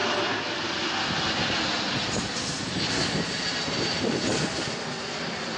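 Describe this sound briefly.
Boeing 777-200ER airliner's twin GE90 turbofan engines passing low overhead on approach, landing gear down.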